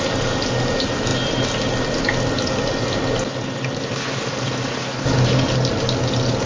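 Turmeric-and-salt-coated rui fish steaks sizzling in hot oil in a frying pan, a steady hiss with scattered pops and crackles.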